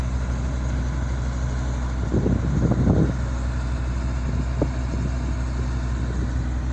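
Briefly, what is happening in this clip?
River ferry's engine running at a steady low drone.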